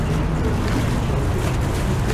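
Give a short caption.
A steady low engine drone with even low tones over a background of noise.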